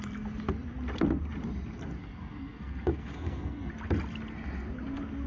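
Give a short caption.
Kayak paddling: a double-bladed paddle stroking through the water beside a plastic sit-on-top kayak.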